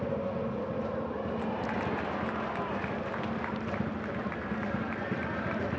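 Pitch-side sound of a football match in an almost empty stadium: players shouting and calling, with short sharp knocks of ball strikes and footfalls from about one and a half seconds in, as a goal is scored.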